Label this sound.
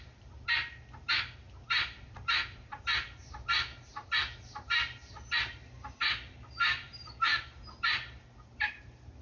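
guinea fowl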